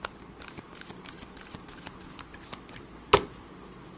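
A deck of tarot cards being shuffled by hand: a run of light card flicks and snaps, with one much sharper snap about three seconds in.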